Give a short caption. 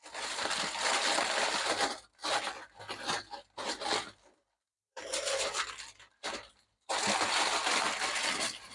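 Aluminium foil crinkling and crackling in repeated bursts as it is folded and wrapped by hand, with short silent gaps between handlings.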